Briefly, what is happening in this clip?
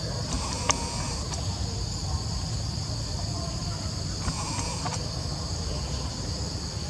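Steady chorus of insects shrilling in several high-pitched bands, over a low rumble, with a few faint sharp clicks.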